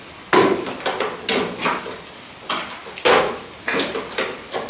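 A string of about ten sharp knocks and clatters at uneven spacing, each ringing briefly, the loudest about half a second in and about three seconds in.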